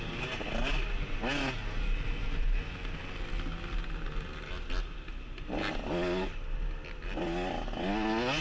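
Dirt bike engine revving up and down with the throttle, its pitch rising and falling several times, over low wind rumble on the microphone.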